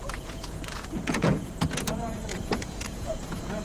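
Clicks and light knocks inside a vehicle's cabin, with one sharp, loud knock about a second in, over a steady low hum.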